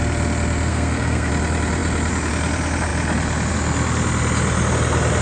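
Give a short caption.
Backhoe loader's diesel engine running steadily as its hydraulic arm raises the bucket.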